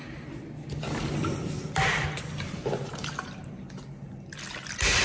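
Rustling movement and handling noise, with two sharp knocks: one about two seconds in and a louder one near the end.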